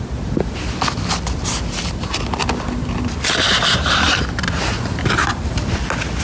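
Cosmetics packaging handled by hand: light clicks and taps of small plastic eyeshadow cases and cardboard, with a scraping rustle about three and a half seconds in as the Innisfree empty palette slides out of its cardboard sleeve, and a sharp click near the end.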